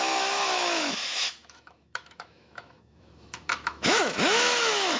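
Pneumatic air impact wrench run in two bursts, feathered low so its pitch sags and rises, snugging the exhaust up-pipe bolts. The first burst cuts off about one and a half seconds in; a few light metal clicks follow before the second burst starts about four seconds in.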